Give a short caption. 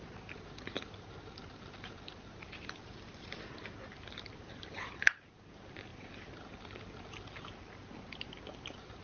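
Close-miked chewing and biting of a chocolate-dipped hotteok, a crisp-edged Korean sweet pancake: sticky, wet mouth sounds with scattered crisp clicks.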